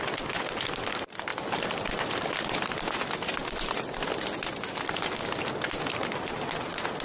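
Wood fire burning in a fireplace, crackling with many irregular sharp pops over a soft hiss. The sound cuts out for a moment about a second in.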